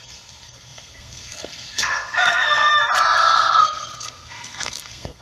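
A rooster crowing once: one call of about two seconds that starts about two seconds in. Short chicken clucks follow near the end.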